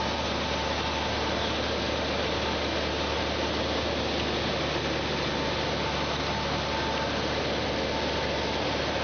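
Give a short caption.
Steady drone of a single-engine propeller plane's engine and propeller, heard inside the cockpit during a descent.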